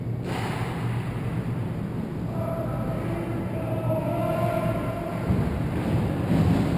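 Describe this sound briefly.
Steady ambient noise of an indoor ice hockey rink during play.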